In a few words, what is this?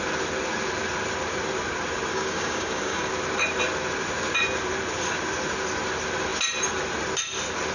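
hand tool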